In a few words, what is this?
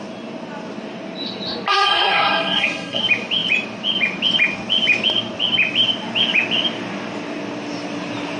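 train horn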